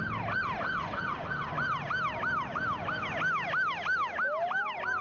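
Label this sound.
police siren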